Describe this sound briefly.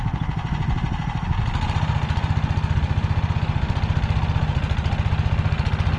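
Motor Sich walk-behind tractor's engine running steadily as it pulls its narrow rotary tiller through the soil between blueberry rows.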